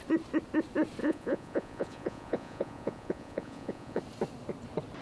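A man laughing: a long run of rhythmic 'ha' pulses, loud at first, that slow and fade over about five seconds before stopping.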